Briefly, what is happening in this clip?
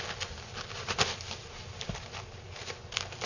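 Paper tearing and rustling as a cat shreds a roll of paper with its teeth and claws: many irregular crackles and rips.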